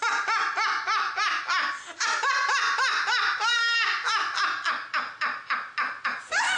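A woman laughing loudly and hard, a long run of rapid 'ha-ha' bursts several to the second, with a brief high-pitched squeal about four seconds in.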